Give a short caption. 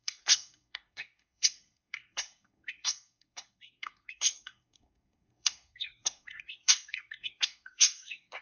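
Budgerigars chirping and chattering: a quick, unbroken stream of short, sharp, high chirps.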